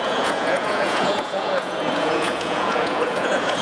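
Table tennis balls clicking off paddles and tables at irregular intervals, over the chatter of voices in a busy hall.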